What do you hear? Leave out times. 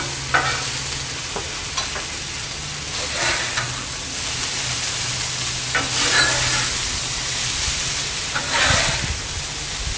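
Diced chicken and stir-fry vegetables sizzling on a Blackstone flat-top gas griddle.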